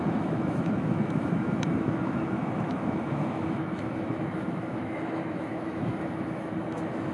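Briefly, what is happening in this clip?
Airbus A380 landing.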